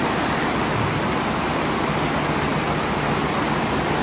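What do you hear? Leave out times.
Steady rushing of water in a small shallow river, with a vehicle engine running low underneath.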